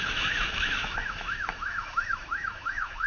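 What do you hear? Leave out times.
Police motorcycle riding fast through traffic, with wind and engine noise rushing on the mounted microphone.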